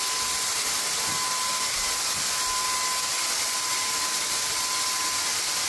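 Battery-powered handheld paint sprayer running steadily as it sprays paint onto a ceiling: a constant airy hiss with a thin, steady whine.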